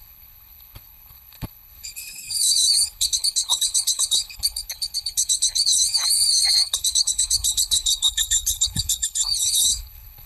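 Wolfers Harp mouth-blown fox call sounding a run of rapid, high-pitched, wavering squeals, about two seconds in and stopping abruptly near the end. The squeals mimic prey in distress to lure a fox.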